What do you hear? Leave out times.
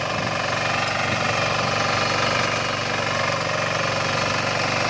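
Varsha 9 hp single-cylinder diesel power weeder running steadily under load, its rotary tines churning dry, stony soil as it forms a bund.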